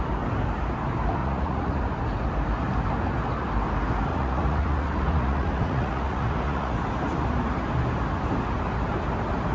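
Steady road traffic noise: an even wash of car sound with no single vehicle standing out.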